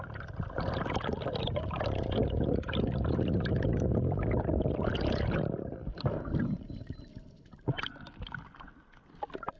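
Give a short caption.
Water sloshing and bubbling around an underwater camera during a freedive.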